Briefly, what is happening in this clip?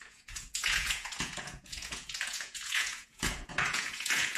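Plastic vacuum pack crinkling and rustling in irregular bursts as the cooked beef short ribs inside are worked out of it by hand.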